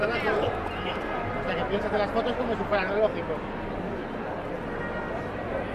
Sant Francesc, Valencia, Valencia, España - 1 de mayo
1 de mayo